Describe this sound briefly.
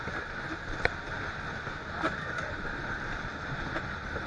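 Groove Rider fairground ride in motion, heard from on board: a steady rush of wind and ride machinery noise.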